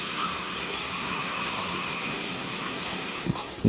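Steady rolling noise of a bicycle being ridden on a paved road: tyre and wind noise on the microphone, with a couple of short knocks near the end.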